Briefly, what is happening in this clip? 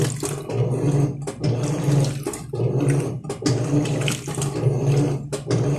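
Electrolux LM08 8 kg top-loading washing machine agitating a full load: the motor hums and the water and clothes slosh around the agitator, pulsing in a steady, even rhythm.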